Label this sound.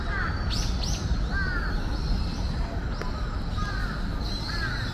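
crow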